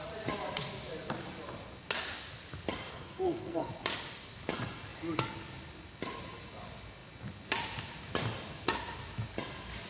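Badminton racket strings striking shuttlecocks again and again in a multi-shuttle feeding drill: about ten sharp cracks, unevenly spaced half a second to a second apart.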